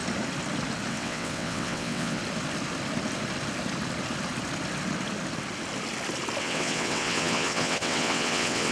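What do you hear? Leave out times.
Running water from a small spring-fed brook trickling through snow.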